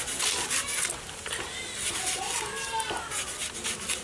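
A ripe tomato being cut against an aruvamanai, the fixed upright iron blade of a traditional cutting board: a few soft cuts and sharp clicks, the strongest about half a second and a second in. Faint voices run underneath.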